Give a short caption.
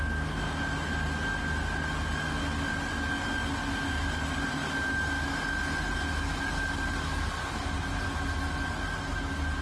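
Irish Rail 29000 class diesel multiple unit running at the platform: a steady low diesel rumble with a high, even whine over it.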